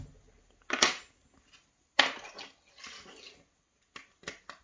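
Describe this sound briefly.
Metallic clicks and knocks of a dimple key being drawn out of an Abus WavyLine Pro lock cylinder and of lockpicking tools being handled. The knocks are separate and sharp.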